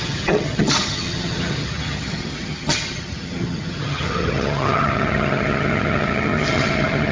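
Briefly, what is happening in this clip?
Seamless welding machine for colour uPVC window profiles at work: a run of sharp clicks and clunks from its moving parts.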